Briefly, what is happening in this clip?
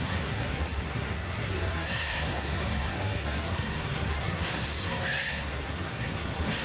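Coal train hopper cars rolling past: a steady low rumble of steel wheels on rail, with high-pitched wheel squeal coming and going several times.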